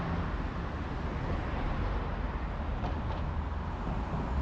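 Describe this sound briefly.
A car driving on city streets: steady engine and tyre rumble, rising and falling in a few louder swells.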